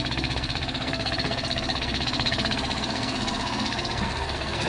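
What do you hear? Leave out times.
An engine running at a steady speed, with a few short knocks over it.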